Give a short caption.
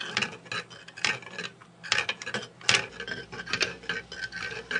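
Plastic spherical Geneva drive model being cranked by hand: its parts click and rub as the drive cam indexes the bowl-shaped wheel at a right angle.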